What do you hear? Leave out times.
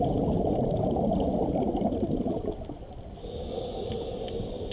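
A scuba diver breathing through a regulator underwater.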